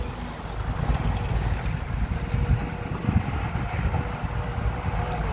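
Sumitomo SH210 hydraulic excavator's diesel engine running steadily under load as the machine digs and swings its bucket, with a faint steady whine that dips slightly near the end.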